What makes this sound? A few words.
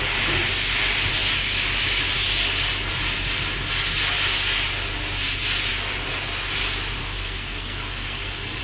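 background noise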